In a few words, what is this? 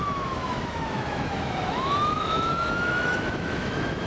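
siren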